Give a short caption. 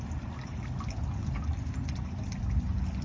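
Creek water rushing over rocks in a small rapid, heard close up: a steady splashing, bubbling wash with fine crackle.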